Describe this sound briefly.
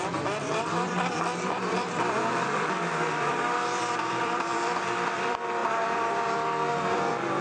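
A pack of touring cars of up to 1600 cc racing on a dirt autocross track. Several engines rev at once, their pitches rising and falling and overlapping.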